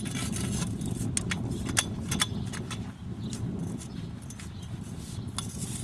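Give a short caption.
Steel shovel, braced on a metal leverage bar, scraping into a pile of loose soil and tipping loads into a wheelbarrow, with scattered light metallic clinks.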